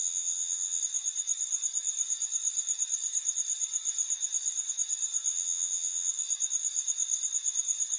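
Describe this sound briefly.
Crickets trilling in a steady, high-pitched chorus with a fast, even pulse.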